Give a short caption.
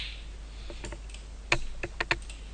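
Computer keyboard being typed on in short bursts.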